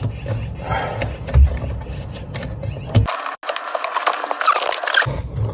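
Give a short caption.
Irregular clicks, knocks and rattles of hands working among the plastic trim, brackets and wiring around a car's clutch pedal under the dashboard, over a low rumble that cuts in and out.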